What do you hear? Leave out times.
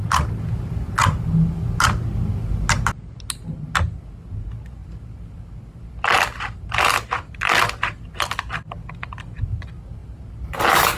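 Slime being pressed, squashed and kneaded by hand.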